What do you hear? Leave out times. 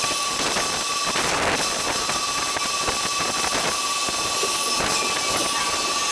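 Outdoor ambience sped up twentyfold: a steady noisy wash broken by many short bursts, with a thin steady high tone held throughout.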